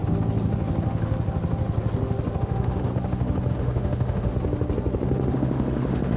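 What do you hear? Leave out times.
Large twin-turbine helicopter flying overhead.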